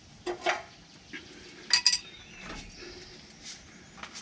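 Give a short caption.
A wrench clicking and scraping on metal fuel-line fittings as the lines are fitted to a newly installed fuel pump: a few separate clicks.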